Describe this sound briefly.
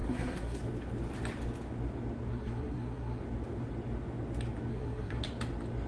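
Steady low background hum, with occasional sharp metal clinks from tools on the Caterpillar 3176 timing gear train.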